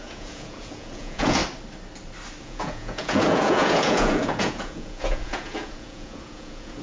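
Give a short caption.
Household handling noises: scattered clicks and knocks.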